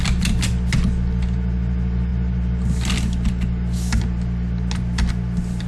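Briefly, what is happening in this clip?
Computer keyboard typing.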